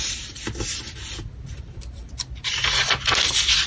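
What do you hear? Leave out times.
A 15 cm sheet of origami paper rustling and crinkling as it is folded in half, creased and opened back out, with a few sharper crackles of the paper.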